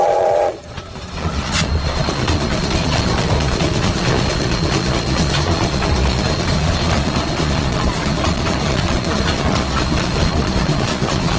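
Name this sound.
steam locomotive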